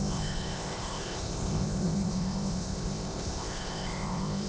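Surface grinder side-wheeling the edge of a slot in a metal block with a 60-grit, J-hardness wheel: a steady grinding hiss over the steady hum of the spindle. The wheel has just been relieved so that its corner does the cutting.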